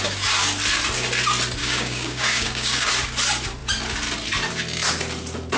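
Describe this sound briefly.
Latex modelling balloons squeaking and rubbing against each other in quick, irregular strokes as a long balloon is twisted and wrapped around an inflated balloon figure.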